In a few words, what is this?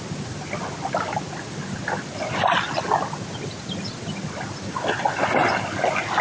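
waves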